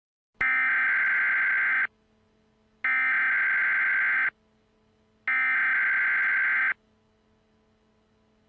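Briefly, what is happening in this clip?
Emergency Alert System SAME header.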